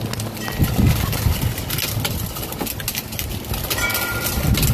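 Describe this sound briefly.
A small wheel rolling over a concrete walkway.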